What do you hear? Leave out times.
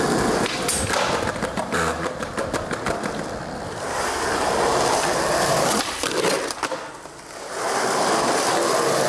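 Skateboard wheels rolling loudly and steadily over rough pavement.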